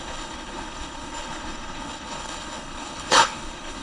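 Water at a rolling boil in a small pot on a portable gas burner, with butterbur leaves being blanched in it, giving a low steady bubbling hiss. A single sharp click sounds about three seconds in.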